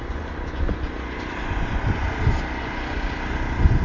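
A motor vehicle's engine running steadily close by, a low rumble with a constant hum.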